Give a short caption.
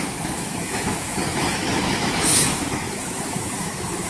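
Steady rushing of river water flowing over a stony bed.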